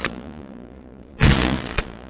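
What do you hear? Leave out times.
Five shots from a Remington 870 pump-action shotgun.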